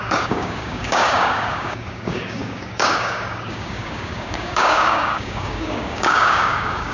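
Cricket bats striking cricket balls in practice nets. There are sharp cracks every second or two, about six loud ones with fainter strikes from other lanes between them.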